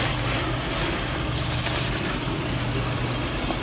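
Steady low electrical hum with faint soft rustling of a hand moving over a desktop computer case, twice, once near the start and again about halfway through.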